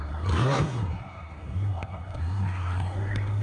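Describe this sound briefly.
Classic 1979 Ford-bodied monster truck's big engine revving in several pushes.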